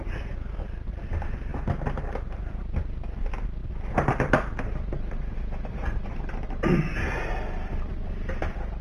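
Hands pushing and tapping on a PlayStation 4's plastic casing while trying to slide its glossy top panel off: scattered light plastic clicks and knocks, with a quick cluster of clicks about three and a half seconds in and a short rush of noise about six and a half seconds in.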